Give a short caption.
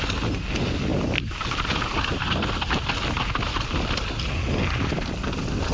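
Mountain bike ridden downhill over a rough trail: continuous tyre rumble on dirt and rock, with the bike rattling and knocking over constant bumps.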